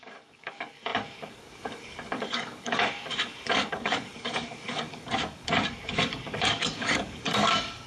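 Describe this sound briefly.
Ratcheting wrench clicking in quick runs of strokes as it turns the bolt of a rivet nut installation tool, drawing up and crushing the back of the steel rivet nut so it mushrooms out.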